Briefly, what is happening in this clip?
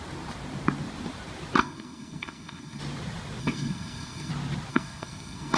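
Tennis balls struck with a Wilson Pro Staff RF97 racquet in a rally.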